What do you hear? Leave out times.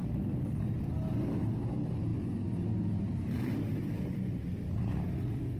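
A procession of large touring motorcycles riding slowly past one after another, their engines running loudly and continuously, with a few short sharp sounds over them.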